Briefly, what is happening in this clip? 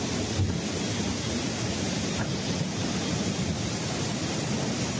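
Rushing water, a loud steady rush with no breaks.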